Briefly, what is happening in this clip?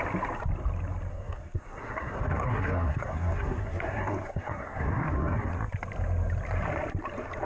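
Muffled sloshing and gurgling of sea water around a camera held just below the surface, rising and falling in uneven surges, with scattered small knocks.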